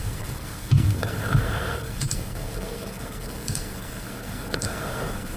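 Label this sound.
computer mouse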